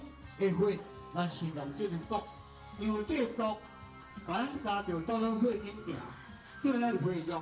白沙屯, 苗栗縣通霄鎮 - promoted products
Temporary marketplace, promoted products
Miaoli County, Tongxiao Township, March 2017